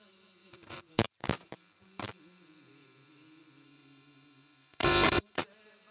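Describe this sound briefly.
Steady electrical mains hum from a sound system, broken by several loud sudden crackles.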